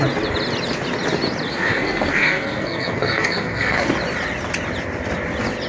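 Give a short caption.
Many chicken chicks peeping continuously, with short high chirps overlapping one another all through.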